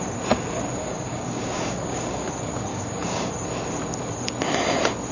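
A few light clicks and a short rattle from a QuadLock motorcycle phone-mount head being worked loose by hand. There is a sharp click about half a second in and a cluster of clicks and handling noise near the end, over a steady hiss with a faint high whine.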